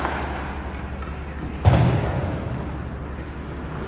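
Ice hockey play heard from rinkside: a thud just after the start and a louder bang against the rink boards about two seconds in, ringing through the arena, over a steady low hum.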